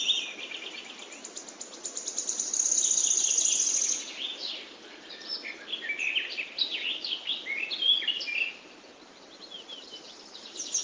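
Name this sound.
bird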